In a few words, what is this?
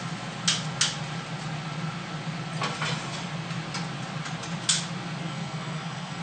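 pan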